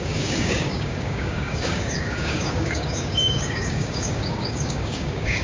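Birds chirping: a run of quick, high, falling notes repeated many times from about one and a half seconds in, over a steady low background rumble.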